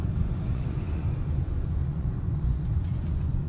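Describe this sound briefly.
Steady low road and engine rumble heard inside the cabin of a moving car.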